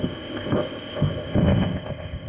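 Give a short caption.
A skiff's outboard motor runs steadily at speed under wind noise.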